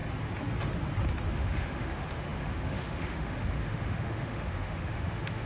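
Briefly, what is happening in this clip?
Kintetsu 1400-series electric train running, heard from inside the front cab as it pulls away from a station: a steady low rumble of wheels and running gear.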